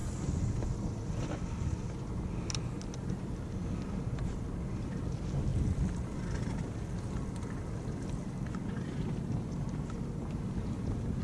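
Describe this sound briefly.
Steady wind noise buffeting the microphone on a small boat at sea, with a few faint clicks and knocks.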